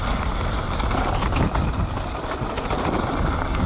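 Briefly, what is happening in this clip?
Mountain bike riding fast down a dirt downhill trail: wind rushes over the microphone, with tyres rolling on the ground and a steady run of knocks and rattles from the bike over bumps.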